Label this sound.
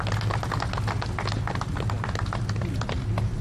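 camera shutter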